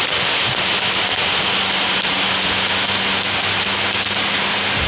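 Steady rain falling, an even hiss with scattered sharp ticks of single drops landing close by.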